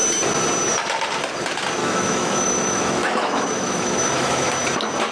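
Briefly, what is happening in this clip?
Bolt-making factory machinery running: a steady mechanical din with thin high whines and occasional knocks, changing abruptly several times as the sound moves from one machine to another.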